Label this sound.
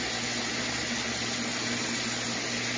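water pump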